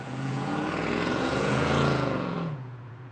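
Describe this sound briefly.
A motor vehicle passing by.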